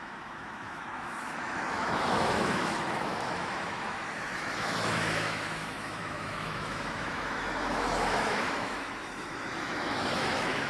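Road traffic going by: four vehicles pass one after another, each a swelling and fading whoosh of tyre and engine noise.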